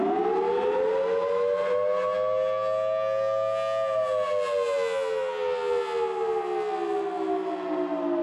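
Federal Signal Thunderbolt 1000T rotating outdoor warning siren sounding the Attack signal: its wail rises in pitch for about four seconds, then falls slowly.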